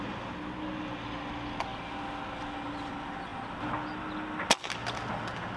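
A suppressed pellet gun fires a single shot about three-quarters of the way in, a short sharp crack over a steady background hum.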